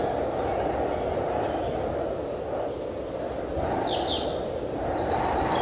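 Small birds chirping in short, high calls over a steady low rush of outdoor background noise, the calls busier in the second half.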